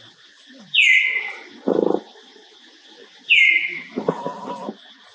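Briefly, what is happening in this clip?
Animal calls.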